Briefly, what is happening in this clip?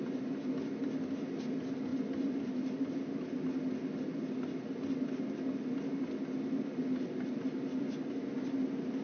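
Long flat brush working oil paint onto a linen panel.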